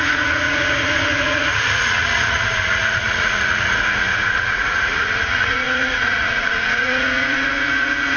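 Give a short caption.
1977 Polaris TX-L snowmobile's two-stroke engine running hard at race speed.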